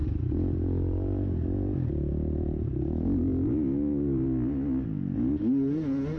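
KTM enduro dirt bike engine revving up and down as the throttle is opened and closed over a rough dirt trail, with a rattle of the bike over bumps.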